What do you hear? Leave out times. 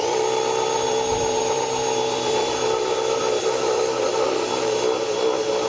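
Cordless drill drilling out rivets.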